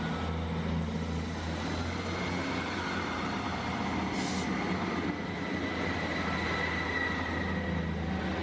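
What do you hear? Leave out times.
Diesel multiple unit passing close.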